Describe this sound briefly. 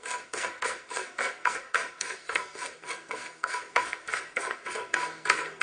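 Large plastic flush-valve locknut being unscrewed by hand from the underside of a porcelain toilet tank.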